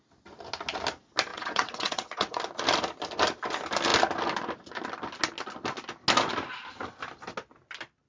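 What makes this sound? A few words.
plastic bag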